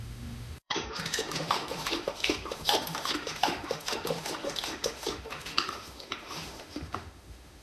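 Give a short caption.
A dog lapping water from a stainless steel bowl.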